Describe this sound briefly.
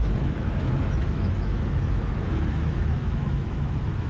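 Steady roadside traffic noise of passing motor vehicles.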